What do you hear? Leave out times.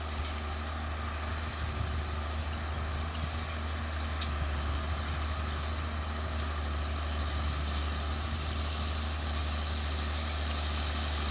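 A motor running steadily with a low, even drone.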